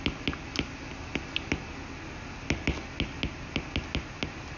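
Stylus tip tapping and clicking on a tablet's glass screen during handwriting: a string of light, irregular clicks, most closely packed about three seconds in.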